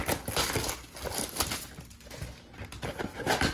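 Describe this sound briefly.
Plastic and cardboard packaging of a trading-card box crinkling and tearing as the box is unwrapped and opened. The rustling runs throughout, with several sharp snaps mixed in.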